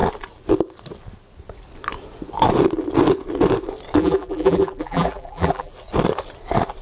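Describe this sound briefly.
Ice cubes being bitten and chewed.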